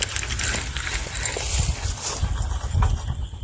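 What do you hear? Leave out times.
Night-time outdoor ambience: a steady high-pitched insect drone over a constant low rumble.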